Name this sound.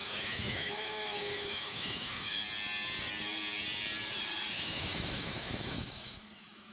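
power tool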